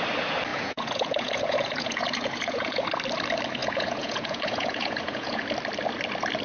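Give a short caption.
Swollen, muddy creek rushing over small cascades, a loud, steady flow.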